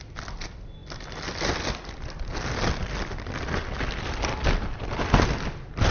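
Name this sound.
plastic bag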